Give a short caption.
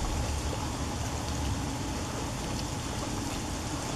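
Steady, even hiss of outdoor background noise with a low rumble underneath and no distinct events.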